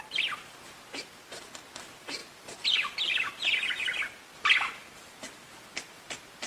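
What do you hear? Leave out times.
Pet budgies chirping and warbling: two stretches of rapid chattering warble with a sharp louder call between them.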